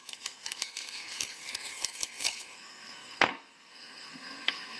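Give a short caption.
Lansky sharpening hone stroked rapidly back and forth along a clamped knife edge, a continuous scraping rasp of abrasive stone on steel.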